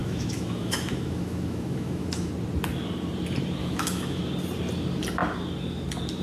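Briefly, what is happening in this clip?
Crab leg shells snapping and cracking as they are pulled apart by hand, a few irregular sharp clicks, with wet squishing sounds of eating the meat.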